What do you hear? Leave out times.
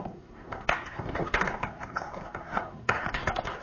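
Banana-plug test leads being handled and pulled out of the jacks of a metal circuit box: a string of irregular clicks and short rattles of plugs and cables.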